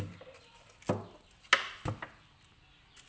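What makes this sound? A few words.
plastic bag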